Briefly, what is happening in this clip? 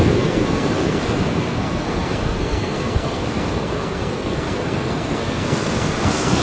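Heavy ocean surf breaking on a rocky shoreline and washing through the rocks.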